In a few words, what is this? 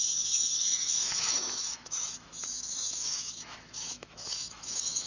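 hiss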